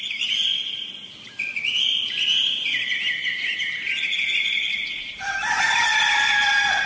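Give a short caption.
Birds chirping in quick repeated trills.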